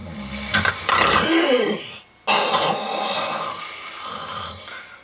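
A person snoring: a loud snore about half a second in, then a longer one that fades away.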